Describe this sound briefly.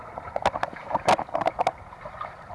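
Muffled churning and gurgling of swimming-pool water heard through a submerged camera as a swimmer strokes past. Many sharp clicks and knocks run through it.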